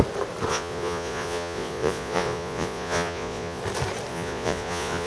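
Footsteps of several people walking on a dirt and rock trail: irregular, separate steps.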